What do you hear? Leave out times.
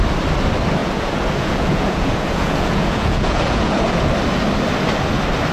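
Sea waves washing against rocks, a steady rushing wash, with wind buffeting the microphone.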